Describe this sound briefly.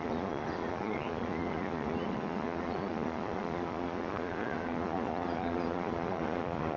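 Distant jet noise from a Boeing 737-800's CFM56 turbofans as the airliner rolls out after landing.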